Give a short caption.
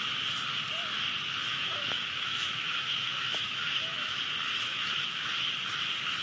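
Steady chorus of calling wildlife from the surrounding forest, an even high drone.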